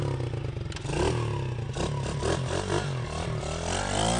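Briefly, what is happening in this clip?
Small 110cc pit bike engine, newly being run in, running with repeated short blips of the throttle.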